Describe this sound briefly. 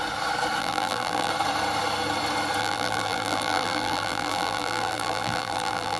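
Rocket Faustino electric espresso grinder running steadily, grinding coffee beans straight into the portafilter for a single shot.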